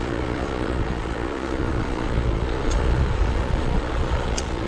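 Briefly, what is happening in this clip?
Wind buffeting the camera microphone while cycling.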